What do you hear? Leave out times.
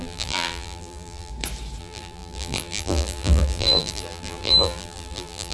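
Scattered light clicks and taps of a practice nail tip and nail-art tools being handled on a tabletop.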